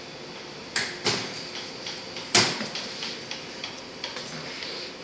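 Knocks and clicks from a ride-on rolling tool cart as it jerks and turns: two knocks, then the loudest sharp knock about two seconds in, followed by lighter irregular ticks that trail off. Under it runs a steady hum.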